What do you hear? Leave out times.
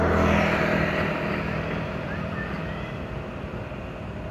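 A motor vehicle passing on the road.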